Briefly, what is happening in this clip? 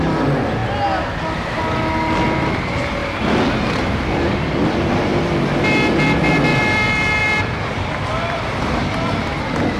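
Parade vehicles passing close by.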